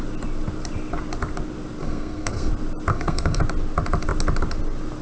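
Stylus writing on a tablet or pen display: faint, light clicks and taps, some in quick runs, as the pen tip strikes the surface.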